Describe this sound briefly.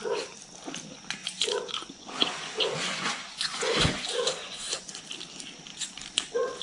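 Close-up eating sounds: wet chewing, lip smacks and clicks as fish curry and rice are eaten by hand, with several short low hums scattered through.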